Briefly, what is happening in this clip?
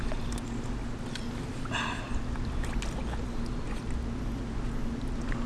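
Water sloshing and dripping with small splashes as a large common carp is lifted out of a landing net and handled in shallow creek water.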